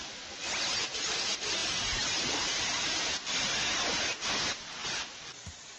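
Handheld angle grinder with a cut-off disc cutting into a steel bar: a loud, steady grinding noise broken by a few short pauses, which stops about four and a half seconds in.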